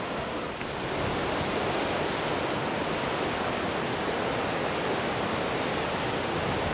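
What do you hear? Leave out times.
Ocean surf breaking on rocks and beach far below, heard as a steady, even rush of noise with no single waves standing out.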